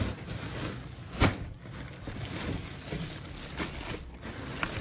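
Clear plastic garment bags crinkling and rustling as folded clothing is handled, with one sharp, louder snap about one and a half seconds in.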